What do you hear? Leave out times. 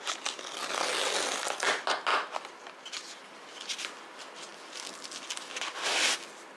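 Paper tissues being handled and drawn from a cardboard tissue box through its plastic-film slot: crinkling and rustling with sharp little clicks and taps.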